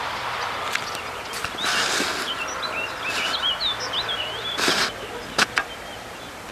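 Birds chirping faintly in a cluster of short rising and falling calls over a light steady hiss, with a few sharp clicks, the loudest about five and a half seconds in.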